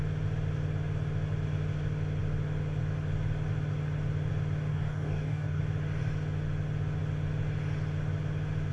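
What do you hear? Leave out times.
Tow vehicle's engine running steadily under way.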